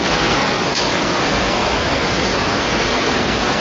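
Wooden knitting needles give one faint click about a second in, over a steady low hiss of room noise.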